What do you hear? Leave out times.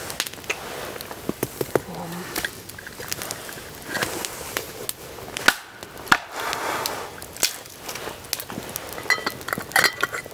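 Wood campfire crackling with irregular sharp pops.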